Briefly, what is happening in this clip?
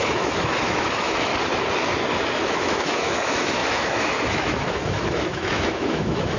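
A sled sliding and scraping over icy, crusted snow, a steady rushing hiss mixed with wind on the microphone.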